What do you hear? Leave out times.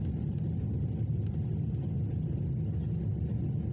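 Steady low rumble of an airliner cabin in the climb after takeoff: jet engines and rushing air heard through the fuselage.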